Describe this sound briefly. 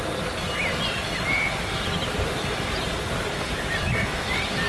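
Veteran steam train rolling slowly toward the listener.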